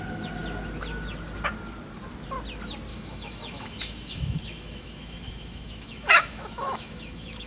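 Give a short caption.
A flock of domestic chickens clucking and chattering as they forage, short calls one after another. A few sudden sharp sounds stand out.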